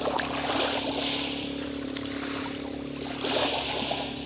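Small waves washing onto the shore, swelling twice, over a steady low hum from a boat engine offshore, with small crackling clicks as a live sea urchin's spiny shell is broken open by hand.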